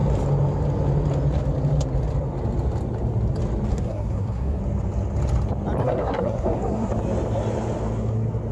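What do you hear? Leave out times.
A car's engine and road noise heard from inside the cabin while driving.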